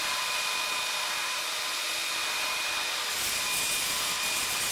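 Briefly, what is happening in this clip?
Bench belt sander running with a steady high whine, its belt grinding the edges of a formed 3 mm steel saddle clamp and throwing sparks.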